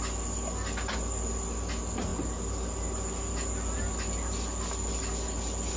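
Nebulizer and oxygen equipment running steadily for a cat's inhalation therapy: a constant hum with a thin, high whine over it, and a few faint ticks.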